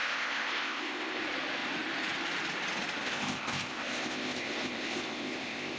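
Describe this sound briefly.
Steel wheels of a 5-inch-gauge miniature railway passenger train rolling along the track, heard from aboard as a steady rattling noise.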